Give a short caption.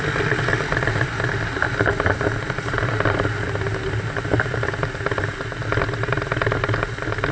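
Car driving slowly: a steady engine drone and road noise, heard from a camera on the outside of the car, with irregular knocks and buffets against the camera.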